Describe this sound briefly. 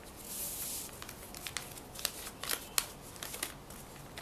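Sheet paper being handled and folded by hand: irregular crisp taps, crackles and rustles as it is creased and pressed.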